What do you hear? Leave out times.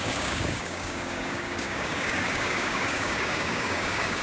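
Steady rush of a mountain stream pouring over rock into a gorge pool, with a low rumble of wind on the microphone.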